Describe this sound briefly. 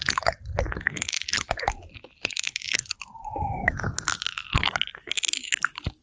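Wet mouth sounds made right on a binaural microphone's silicone ear. Lips and tongue give irregular clicks and smacks in clusters, with short quiet gaps between them.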